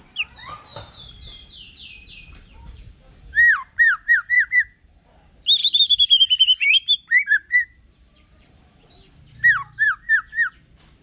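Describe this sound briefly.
White-rumped shama singing loudly in phrases of rapid repeated notes, some falling in pitch, with short pauses between phrases.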